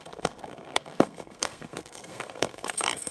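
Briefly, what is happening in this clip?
Gift wrapping paper being torn and crumpled by hand, a dense, irregular run of rips, crinkles and sharp rustles.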